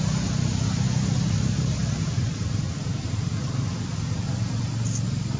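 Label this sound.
background noise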